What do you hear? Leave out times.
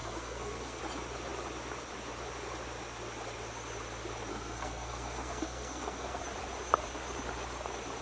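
A river stream runs steadily, with a few faint knife cuts through water spinach stems.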